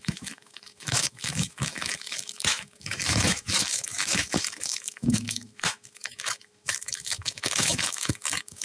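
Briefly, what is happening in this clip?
Plastic bubble wrap crinkled and squeezed right against a microphone.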